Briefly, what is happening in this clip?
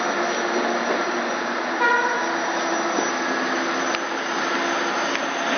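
Commuter train running along the track, heard from inside a carriage: a steady loud rolling noise with a faint high whine that slowly rises.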